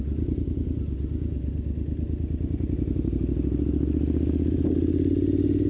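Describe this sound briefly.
Triumph Scrambler 900's parallel-twin engine running through a ZARD aftermarket exhaust as the bike rides through town.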